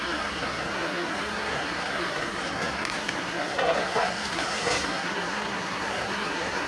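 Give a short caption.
Terex excavator's diesel engine running steadily as it handles logs.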